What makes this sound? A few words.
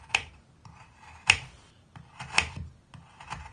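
knife chopping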